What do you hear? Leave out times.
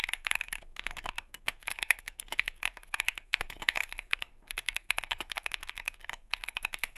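Typing on a wireless 65% mechanical keyboard: Epomaker GK68XS aluminium case with Akko CS Blue tactile switches, in stock form, and Akko ASA keycaps, with foam laid in the bottom of the case. The keystrokes clack steadily.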